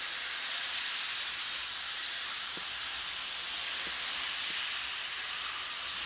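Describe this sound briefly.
Steam locomotive, LMS Black Five No. 5025, hissing steam from its side, with a low rumble underneath.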